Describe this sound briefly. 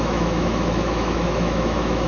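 JCB 3DX backhoe loader's diesel engine running as the machine drives through shallow water, with water splashing off the wheels and pouring from the raised front bucket.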